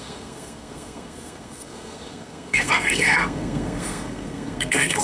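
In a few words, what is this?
whisper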